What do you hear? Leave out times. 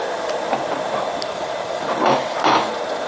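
Spatula and bowls clinking and knocking.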